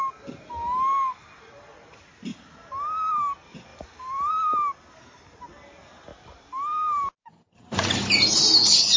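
Baby macaque cooing: about five clear calls, each under a second and rising then falling in pitch, one to two seconds apart. About seven and a half seconds in they give way to a louder stretch of scuffling noise with a few knocks.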